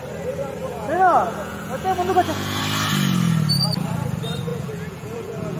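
Men's voices shouting and calling out over stopped road traffic. A motor vehicle engine swells and passes about halfway through, its pitch dropping.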